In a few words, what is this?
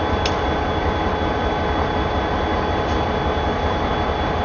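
train horn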